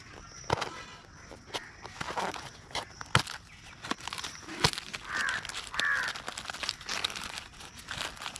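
Thin cardboard carton being opened by hand: the perforated tab pushed in and the lid torn open, with sharp clicks and snaps of the card. A bird calls twice about halfway through.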